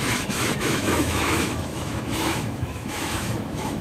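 A damp cloth rubbing back and forth over a painted wooden tabletop: soft, repeated wiping strokes, a few a second.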